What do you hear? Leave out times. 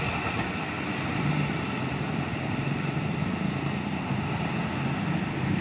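A JR 203 series electric commuter train passing close by, its wheels running on the rails.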